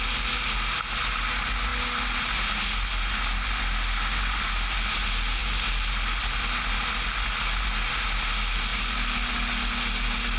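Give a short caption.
Radio-controlled Cessna 185 float plane in flight, recorded onboard. A loud, steady rush of wind and propeller noise runs throughout, under a low motor hum that shifts slightly in pitch.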